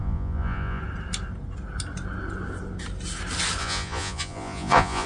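Low background noise, then a sharp click about five seconds in and a few smaller clicks and taps near the end: handling of multimeter test probes and the meter's rotary dial.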